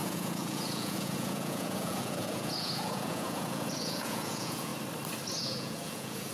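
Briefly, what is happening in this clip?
Outdoor ambience.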